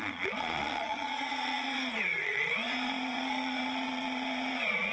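FPV freestyle quadcopter's brushless motors and propellers whining, heard from the onboard GoPro Hero3+, the pitch swinging with the throttle: a quick rise early on, a deep dip about two seconds in as the throttle is chopped and brought back, then a steady hold with a small drop near the end.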